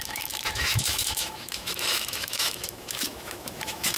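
Aluminium foil crinkling in scattered small crackles as a thermometer probe is pushed through a foil-wrapped rib and the parcel is handled.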